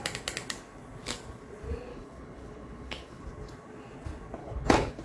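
Small clicks and knocks of makeup being handled as a mascara tube is opened. A fast run of clicks, about nine a second, stops within the first second. A few single clicks follow, then a louder short knock near the end.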